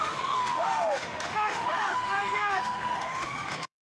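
Overlapping high-pitched shouts and calls from players and spectators at an outdoor girls' soccer game, one voice holding a long call; the sound cuts off abruptly near the end.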